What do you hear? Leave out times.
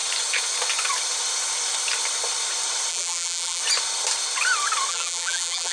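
Birds chirping and twittering in short, quick calls over a steady hiss.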